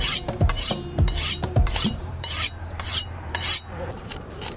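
A chef's knife drawn back and forth along a honing rod, a quick series of bright metallic scraping strokes about two a second that stops about four seconds in.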